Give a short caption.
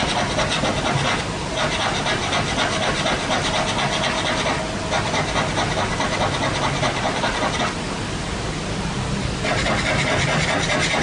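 Metal palette knife scratching through a layer of oil pastel on paper (sgraffito).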